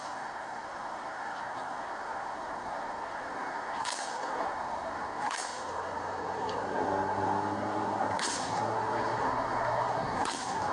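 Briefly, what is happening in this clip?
Evanix Max .25-calibre bullpup PCP air rifle firing.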